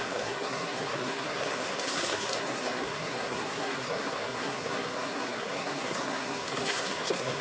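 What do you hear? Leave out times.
River water rushing steadily over stones, with a couple of faint splashes as hands scoop water up to a face.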